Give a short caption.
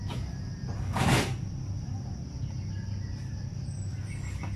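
A steady high-pitched insect drone with scattered bird chirps over it. A few sharp knocks cut in.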